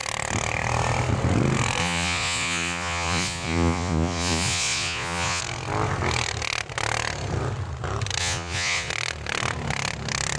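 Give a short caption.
ATV engine running and revving as the quad drives across snow-covered ice, rising and falling with the throttle. Short scraping and clattering noises break in several times.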